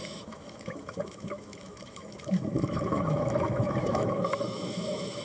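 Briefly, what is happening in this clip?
Scuba diver breathing through a regulator underwater: short hissing inhalations alternate with longer stretches of bubbling exhaled air, about four breaths in all.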